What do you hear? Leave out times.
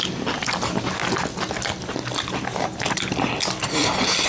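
Close-miked eating of momos: chewing and biting, with many short sharp clicks and crunches throughout.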